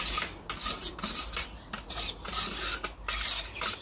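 Metal palette knife scraping leftover acrylic paint out of a cup, a run of short, irregular scrapes.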